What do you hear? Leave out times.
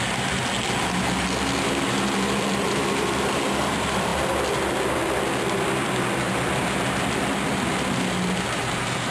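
HO scale model freight train running past: a steady rolling rumble and rattle from the cars and locomotive on the track, with a low hum.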